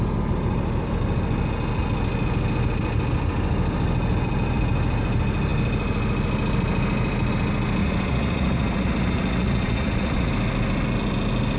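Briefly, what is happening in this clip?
Tractor engine running steadily, driving an Arts-Way PM 20 grinder mixer, with a steady high whine over the engine's low drone.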